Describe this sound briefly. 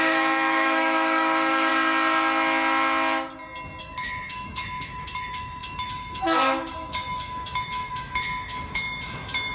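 Diesel switcher locomotive's air horn sounding a chord in repeated blasts as the train approaches, ending in long, long, short, long, the pattern for a grade crossing, with the last blast running on. A bell rings rhythmically underneath.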